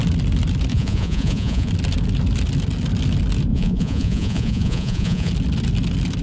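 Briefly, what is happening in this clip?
Steady road noise of a car driving in rain, heard from inside the car, with rain hitting the vehicle.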